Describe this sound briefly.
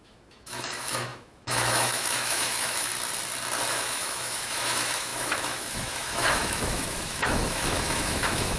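Stick-welding arc on a steel pipe sleeve over a PTO shaft.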